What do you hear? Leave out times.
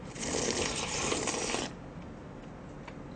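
Shaved ice (bingsu) eaten straight from a plastic cup held to the mouth.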